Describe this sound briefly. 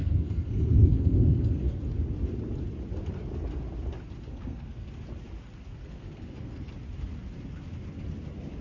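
Thunderstorm.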